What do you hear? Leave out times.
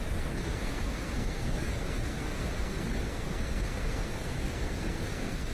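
Steady low rumbling noise, like wind or handling noise on the microphone.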